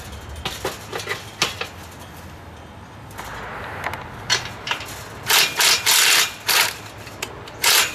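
Steel chain-link gate clinking and knocking a few times as it is hooked onto its post hinges. Then a cordless drill runs in several short bursts, each under a second, driving the hinge clamp bolts tight.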